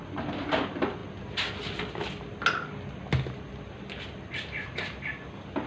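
Small birds chirping in scattered short calls, with a quick run of three high notes about four and a half seconds in, over a faint steady hum.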